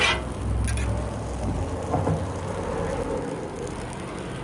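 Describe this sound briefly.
Metal spatula scraping and chopping across a Blackstone flat-top griddle while fried rice sizzles on the hot steel. Quick separate scrapes come first.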